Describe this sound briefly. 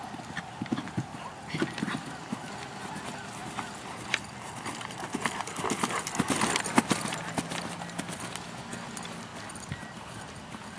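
Hoofbeats of a horse cantering on grass, a scatter of dull knocks.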